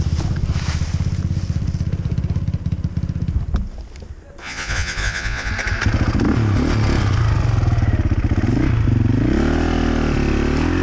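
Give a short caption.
KTM enduro dirt bike engine running and revving on a steep forest slope, the revs rising and falling as it climbs.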